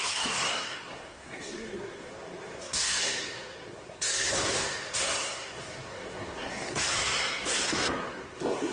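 Barbells and weight plates knocking and clanking on the gym floor about seven times, each hit sharp and then fading in the echo of a large hall, three of them close together near the end.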